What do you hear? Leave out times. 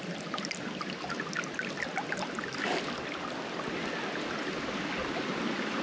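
Small rocky mountain creek trickling and splashing over stones.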